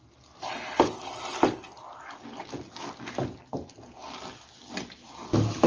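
Wooden spoon stirring thick, sticky semolina halwa in a pan, an irregular run of soft wet squelches, scrapes and knocks that starts after a brief silence and gets a little louder near the end. The halwa is being stirred continuously as it cooks down until the ghee separates.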